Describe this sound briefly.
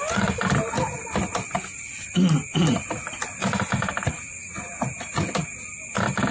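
Irregular clicking and rattling of a coil-winding jig as enamelled copper wire is wound onto a transformer coil form.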